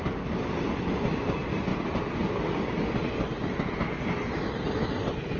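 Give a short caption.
Passenger coaches of an express train passing at speed: a steady rumble with the clatter of wheels over the rails.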